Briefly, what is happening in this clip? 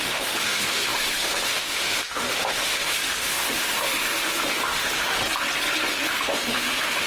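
Chicken tenders deep-frying in a T-Fal electric deep fryer's oil at about 180 °C (356 °F): a steady bubbling sizzle.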